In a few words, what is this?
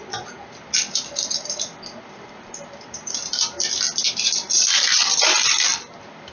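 foil wrapper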